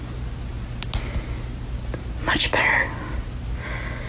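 A single sharp click about a second in, then a brief whisper a little after two and a half seconds.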